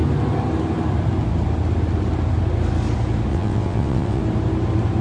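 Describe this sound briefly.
Inside the cabin of a 2023 New Flyer Xcelsior XD40 transit bus under way: its Cummins L9 inline-six diesel engine drones steadily, with road noise, and the engine note shifts a few times as the bus drives along.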